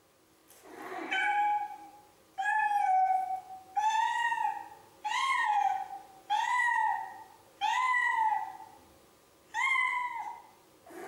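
Domestic cat meowing seven times in a row, each call about a second long, rising then falling in pitch.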